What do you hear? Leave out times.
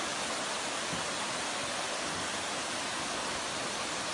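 Muddy floodwater from an overflowing creek rushing in a loud, steady roar.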